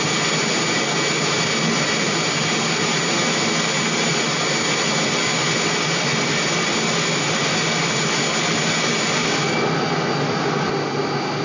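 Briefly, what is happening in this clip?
Agrodrip fogger nozzles spraying water as fine mist under pressure.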